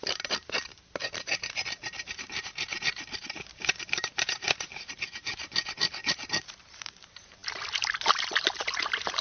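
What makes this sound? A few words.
knife scraping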